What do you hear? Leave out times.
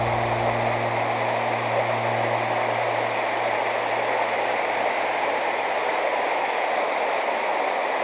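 Waterfall and stream water rushing steadily, an even wash of noise.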